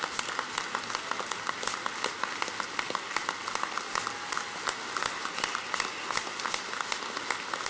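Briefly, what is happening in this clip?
Large audience applauding, a dense crackle of many hands clapping, with sharper regular claps from one person clapping close to the podium microphone.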